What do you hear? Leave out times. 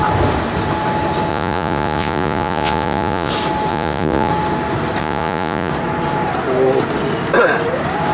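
Jet airliner cabin noise on the landing rollout.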